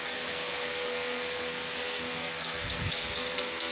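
A faint steady hum over room hiss. In the second half comes a quick run of short, high, sharp ticks, about five a second, with a soft low thud among them.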